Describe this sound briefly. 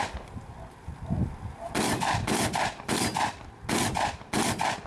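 Shotgun fired rapidly in a practical shooting stage.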